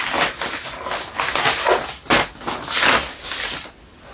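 Pages of a folder being leafed through: faint, irregular rustling and light scraping of sheets turned one after another.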